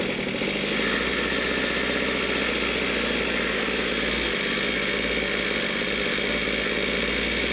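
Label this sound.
two-stroke engine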